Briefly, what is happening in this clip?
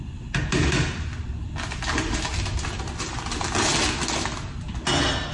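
Kitchen prep handling noise: light clatter and rustling.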